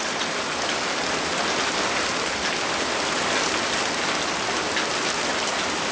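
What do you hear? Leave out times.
Heavy downpour of big, fat raindrops: a dense, steady hiss of rain splashing on vehicle roofs, pavement and lawn.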